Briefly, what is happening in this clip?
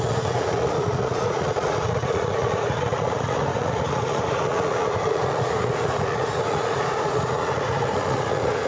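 A few short knocks and clinks.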